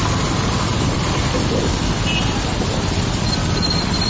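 Engines of a slow-moving column of motorcycles and cars: a dense, steady rumble of traffic heard from among the riders.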